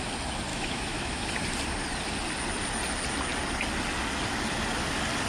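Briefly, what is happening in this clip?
River water rushing steadily, with a few faint clicks.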